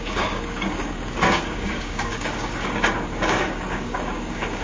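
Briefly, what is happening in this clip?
JCB JS225 tracked excavator working, its diesel engine running steadily under load, with irregular metallic clanks and scrapes from the bucket and steel tracks as it digs and moves over the earth.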